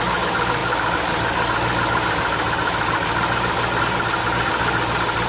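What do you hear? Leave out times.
1957 Chevrolet Bel Air's 283 cubic-inch V8 with Rochester mechanical fuel injection idling steadily, heard close up at the open engine bay.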